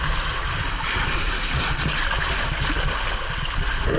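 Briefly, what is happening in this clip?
Water rushing and gurgling along a narrow irrigation ditch around a floating inner tube, heard close up, with a low rumble on the microphone.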